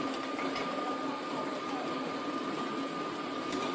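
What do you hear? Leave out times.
Automatic edible-oil filling line running: the stainless slat-chain conveyor and its motor make a steady mechanical noise with a constant high whine, and a few sharp clicks from the machinery or the jugs sound now and then.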